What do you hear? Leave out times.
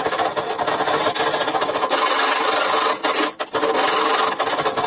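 A tiny file rasping against the edge of a freshly drilled hole in a sheet-metal panel, filing off the burr left by the drill.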